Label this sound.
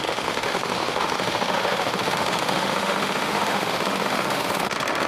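boat engine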